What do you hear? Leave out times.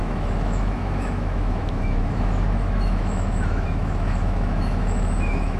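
Volvo B7RLE bus's rear-mounted diesel engine running under way, heard from the rear seats of the passenger saloon, with light interior rattles.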